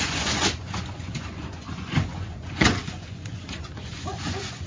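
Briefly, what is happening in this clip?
Wrapping paper crinkling and tearing and a cardboard box being handled as a present is unwrapped.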